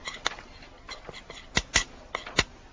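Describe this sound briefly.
Metal spoon clinking and scraping against a ceramic bowl while stirring a milk mixture: a scatter of sharp light clicks.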